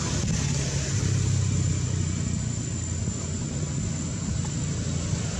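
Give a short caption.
Road traffic: vehicle and motorbike engines running steadily.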